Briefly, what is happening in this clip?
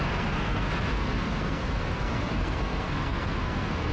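Steady city street ambience: a continuous low rumble of road traffic, with no distinct events standing out.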